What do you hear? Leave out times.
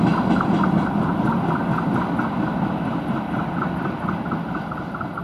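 Freight train of covered grain hopper wagons rolling away on the track.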